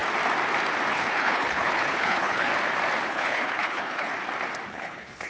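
Large audience applauding, a dense steady clapping that dies away near the end.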